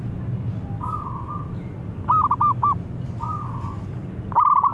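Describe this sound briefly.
Young zebra dove (perkutut) cooing. It calls in repeated phrases of quick staccato notes, about a dozen bursts, some run together into longer phrases, over a low steady hum.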